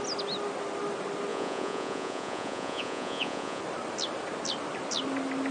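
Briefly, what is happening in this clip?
Forest stream rushing over rocks as a steady wash.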